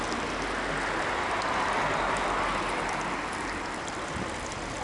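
Water from a stone fountain splashing steadily, a continuous even rush that cuts off suddenly near the end.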